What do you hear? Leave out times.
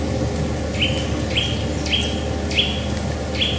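Birds calling faintly in woodland.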